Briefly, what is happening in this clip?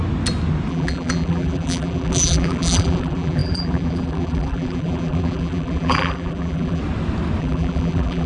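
Torpedo heater running steadily with a low hum.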